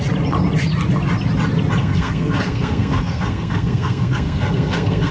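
A young Alaskan Malamute panting steadily with its tongue out, cooling itself in the heat.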